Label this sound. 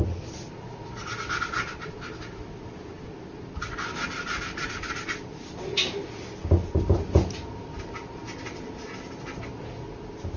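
paintbrush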